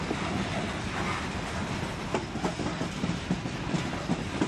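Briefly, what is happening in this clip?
Freight cars of a Norfolk Southern train rolling past close by. The wheels click and knock over the rail joints under a steady rumble, with no locomotive in the mix.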